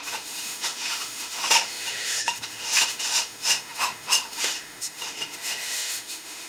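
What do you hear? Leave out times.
Light metal coat-rack tube posts and fittings being handled and fitted together: irregular clinks, taps and scraping, in small clusters with quieter stretches between.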